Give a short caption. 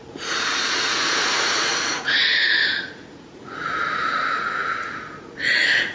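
A woman in labor breathing heavily through a contraction.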